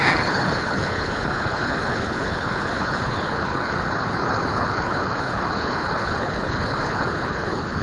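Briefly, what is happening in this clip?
Airflow rushing over the onboard camera's microphone on a Bixler FPV model plane in flight.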